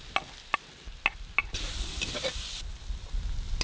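A metal ladle stirring food frying in a kadai: a few sharp clinks of the ladle against the pan, with a stretch of sizzling a little past the middle.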